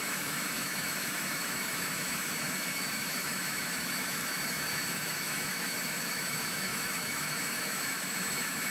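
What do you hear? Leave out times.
Turbomeca Turmo C6 turboshaft engine running loud and steady, a high turbine whine over a rushing noise.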